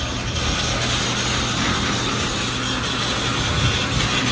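Battery-powered Tomy toy train running on blue plastic track: a faint, steady motor whine with the wheels rolling.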